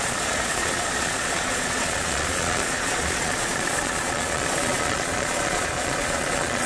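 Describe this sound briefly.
Homemade band sawmill running steadily, its band blade sawing through a large old teak log, with a steady high whine over the machine noise.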